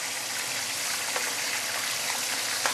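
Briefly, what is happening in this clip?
Whole Indian mackerel frying in hot oil in a wok: a steady sizzle with a fine crackle of small pops.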